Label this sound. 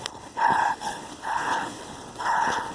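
breathing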